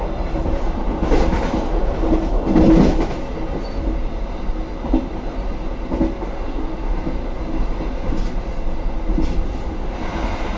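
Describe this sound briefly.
KA Argo Semeru passenger train running at speed, heard from on board.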